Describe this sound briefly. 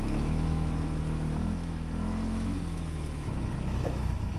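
CF Moto 520L ATV's single-cylinder engine running under load, its revs rising and falling several times as it is throttled up and down.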